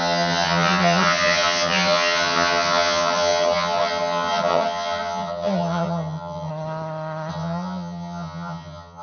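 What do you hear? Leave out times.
Rally car engine on a gravel stage, revving up and down through gear changes as it approaches.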